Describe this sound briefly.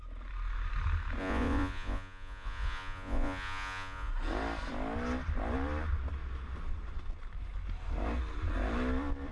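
Dirt bike engine revving up and down over and over as the rider accelerates and backs off on a rough trail. Low wind rumble is on the microphone, with a few sharp knocks from bumps.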